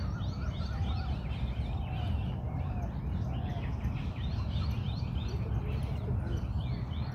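Many small birds chirping in quick repeated notes over a steady low rumble.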